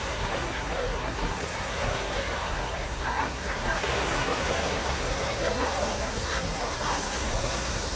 Sanzhi, New Taipei City - Into the platform in front of the beach
桃園縣 (Taoyuan County), 中華民國, 25 June 2012, 10:58